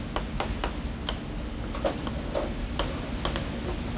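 Chalk tapping and clicking against a blackboard while writing: a dozen or so sharp, irregularly spaced clicks, a few a second.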